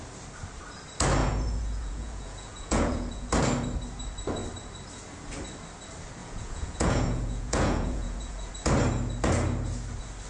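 Cleaver chopping chicken on a wooden log chopping block: about eight heavy chops, irregularly spaced, several in quick pairs.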